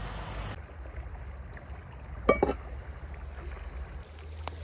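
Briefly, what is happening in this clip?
Water simmering in a steaming pan.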